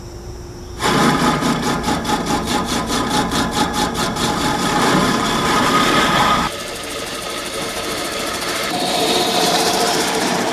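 Swardman Electra battery-powered reel mower starting up: its electric motor and cutting reel come on suddenly about a second in and run with a fast, even whir. About six and a half seconds in it drops to a quieter steady running sound as the mower is pushed along cutting grass.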